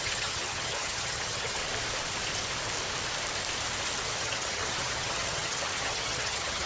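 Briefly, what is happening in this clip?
Steady rain falling, an even hiss of many drops with a few single louder drops standing out now and then.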